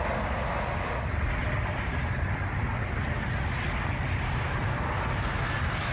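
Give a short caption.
Steady noise of interstate highway traffic, with a low rumble of wind on the microphone.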